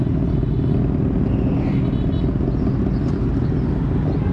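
Steady rumble of a motorcycle being ridden, its engine running under a dense low road-and-wind noise.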